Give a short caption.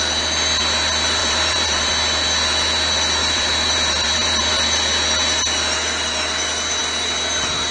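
Nilfisk C135.1 electric pressure washer running, its motor and pump giving a steady hum and high whine under a hiss of water jetting through a multi-brush's rotary conical nozzle onto an alloy wheel rim.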